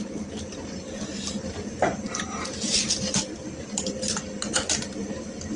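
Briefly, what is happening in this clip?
Scattered light clicks and taps of fingers and a spoon against stainless steel plates and bowls as rice and curry are mixed and eaten by hand, over a steady low hum.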